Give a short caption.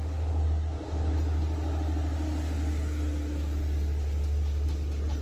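A diesel multiple unit train passing close by. Its diesel engine drones as it approaches.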